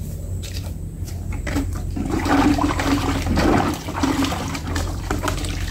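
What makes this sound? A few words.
pouring liquid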